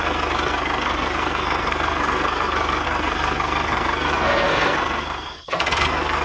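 Tractor engine running steadily at idle with a fast, even beat. It cuts out briefly about five seconds in and comes straight back.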